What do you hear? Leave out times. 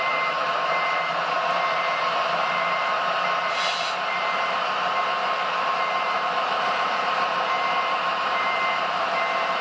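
RC hydraulic model excavator (a 956) running steadily with a constant hum.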